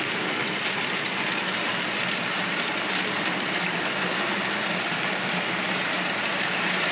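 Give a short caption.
Model passenger train running on the layout's track.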